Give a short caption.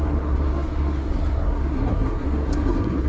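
Snowcat engine running steadily, heard from inside the cab: a constant deep drone with a few steady humming tones above it.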